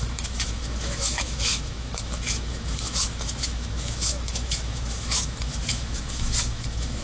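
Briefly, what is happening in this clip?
Hand knitting with wooden circular needles: soft, irregular clicks of the needle tips and the rustle of yarn sliding over them as stitches are worked, over a faint steady low hum.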